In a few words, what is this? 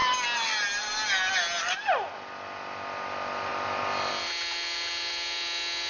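grinder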